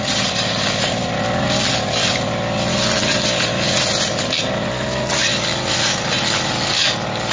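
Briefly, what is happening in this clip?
Backpack brush cutter engine running at high revs while its cutting head slashes through cogon grass and brush, with frequent crackling as stems are hit.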